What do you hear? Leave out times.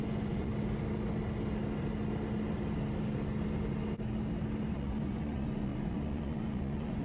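Combine harvester running steadily during corn harvest, a loud continuous mechanical drone with a strong steady hum.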